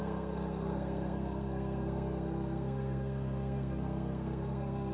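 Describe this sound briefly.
Ferrari 430 Scuderia's flat-plane-crank V8 running at a steady idle.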